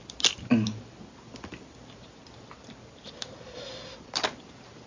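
Crayfish shell being cracked and pulled apart by hand, giving a few sharp clicks and snaps, with a brief low vocal hum just before a second in.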